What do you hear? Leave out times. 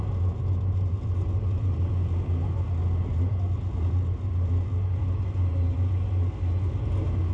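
A steady low rumble.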